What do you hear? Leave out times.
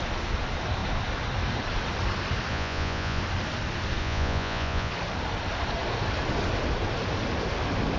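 Steady rush of fast river water, with wind buffeting the microphone.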